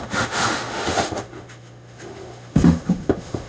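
Rummaging inside a large cardboard shipping box: cardboard and packing rustling, then a few knocks and scrapes about three seconds in as something is handled inside the box.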